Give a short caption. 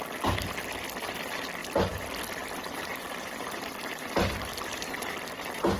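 Pork and jackfruit curry boiling in a wok: a steady bubbling.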